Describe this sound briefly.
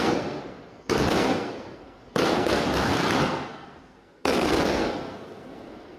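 Bright Star Pandora's Box 96-shot 1.3G barrage cake firing its shots.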